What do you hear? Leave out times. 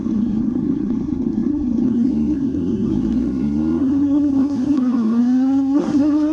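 Motorcycles with open exhaust pipes running loud and steady.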